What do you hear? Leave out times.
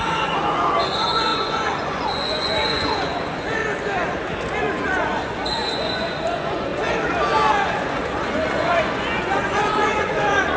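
Arena crowd noise: many overlapping voices of spectators and coaches shouting and talking across several wrestling mats.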